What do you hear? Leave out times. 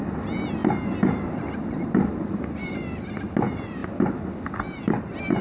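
Fireworks display going off about a mile away.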